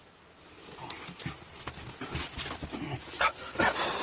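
A series of irregular knocks and scuffs that grow louder, with two sharper, louder knocks near the end.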